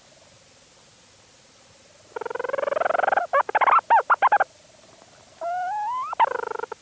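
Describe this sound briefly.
Leach's storm petrel calling close up from inside its burrow: three bouts, each a rising, wavering note or a long buzzing note that breaks into a quick run of chattering notes. A faint steady hum runs between the bouts.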